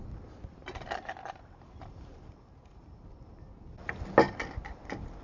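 Scattered light clicks and rustles of handling, with a denser cluster near the end as a cardboard box of plastic wrap is picked up and opened, over a low rumble of wind on the microphone.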